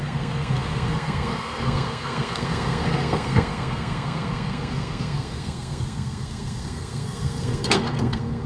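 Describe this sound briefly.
Caterpillar hydraulic excavator's diesel engine running steadily under load while it digs and loads soil, with a few sharp clanks along the way.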